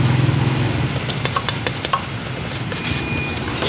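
A motor engine running with a steady low hum, with a few sharp clicks and knocks about one and a half to two seconds in from the scooter's CVT case being handled and cleaned.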